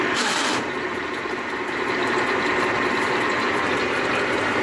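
Tractor engine driving a borewell drilling rig's cable winch, running steadily. A short, loud hiss about half a second in.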